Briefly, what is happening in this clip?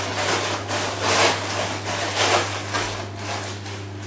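Samsung Eco Bubble front-loading washing machine mid-wash.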